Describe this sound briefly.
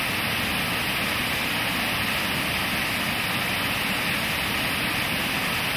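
Whitewater river rapids rushing in a steady, even roar.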